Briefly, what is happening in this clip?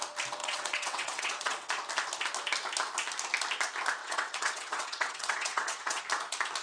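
Applause from a small seated audience.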